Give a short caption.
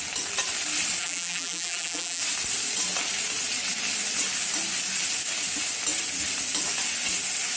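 Sliced onions and green chillies sizzling steadily in hot mustard oil in a metal kadai, browning toward golden.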